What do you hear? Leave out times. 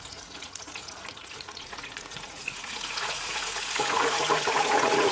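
Hot oil in an electric deep fryer bubbling and sizzling around a breaded cordon bleu cutlet.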